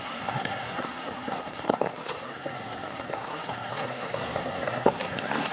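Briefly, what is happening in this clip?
SUV driving down a gravel hill track and passing close by.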